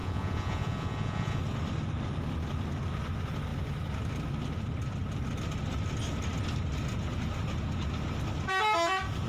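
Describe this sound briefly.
Bus engine running steadily while the bus is under way, heard from inside the cabin.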